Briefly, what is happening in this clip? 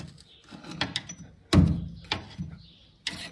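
Irregular knocks and clanks of hand tools working on the pickup's rear shock absorber mountings.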